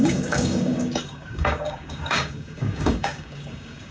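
Plates and cutlery clinking on a dinner table: several sharp knocks and clinks, the loudest about two seconds in.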